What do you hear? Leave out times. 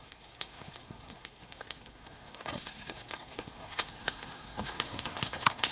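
Cardboard boxes being handled and opened.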